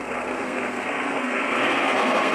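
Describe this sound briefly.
A click.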